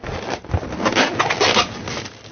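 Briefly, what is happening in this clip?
Inflated latex balloons being squeezed, rubbed and scratched with fingernails, a squeaky rubbery scraping that comes in three stretches with quiet gaps between.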